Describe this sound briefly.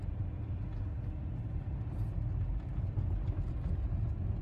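Cabin noise of a car driving on a snow-covered road: a steady rumble of engine and winter tyres on packed snow, with scattered faint clicks.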